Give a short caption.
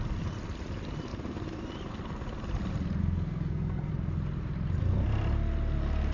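Car engine and road rumble heard from inside the cabin.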